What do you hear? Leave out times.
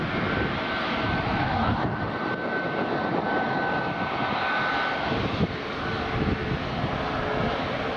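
Jet engines of a Boeing 737 MAX at taxi power, CFM LEAP-1B turbofans, a steady whine as the aircraft rolls past.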